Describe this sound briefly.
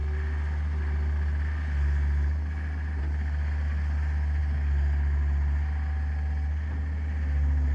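John Deere 325 skid steer's diesel engine running steadily.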